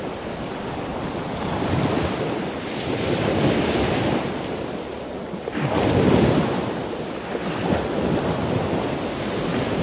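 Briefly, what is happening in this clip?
Sea waves washing onto a beach, with wind buffeting the microphone.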